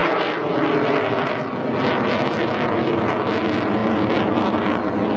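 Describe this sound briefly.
Chengdu J-10C single-engine jet fighter flying a steep climb. Its jet engine makes a steady, loud rush.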